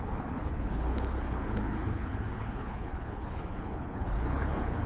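Motorcycle engine running close to the microphone, a steady rumble that swells about a second in and again near the end as the bike moves off.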